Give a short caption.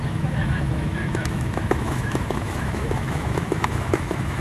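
Outdoor ambience: faint, indistinct voices of people close by over a steady low rumble.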